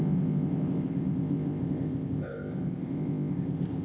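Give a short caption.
Steady cabin drone of a Boeing 747-400 in flight, heard from a seat beside the wing: the General Electric turbofan engines and the rushing airflow, with a constant low hum of two tones.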